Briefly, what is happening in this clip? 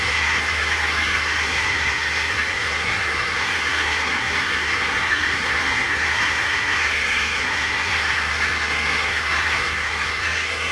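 Paramotor's two-stroke engine and propeller running steadily in flight.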